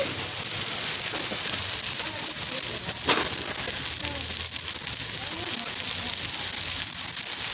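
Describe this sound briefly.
Pad thai noodles sizzling steadily in a hot steel wok over a gas burner.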